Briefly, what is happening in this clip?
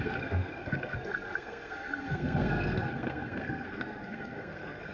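Underwater sound through a camera's waterproof housing.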